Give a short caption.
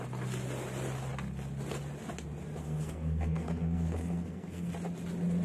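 Bubble wrap rustling with small crackles as it is handled and pulled away from a boxed rifle scope.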